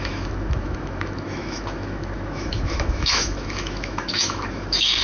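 Wet squelching and sucking as a thick tentacle of a cooked octopus in red-oil sauce is bitten into and eaten, with a few louder wet smacks in the second half.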